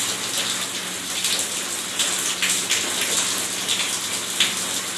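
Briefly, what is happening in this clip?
Pencil lead scratching on paper in short, irregular strokes as it goes over the lines of a transferred drawing to darken them, over a faint, steady low hum.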